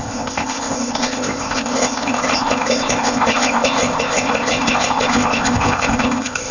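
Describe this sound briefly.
Old single-cylinder diesel engine turning over and firing in fast, regular knocks that build up louder.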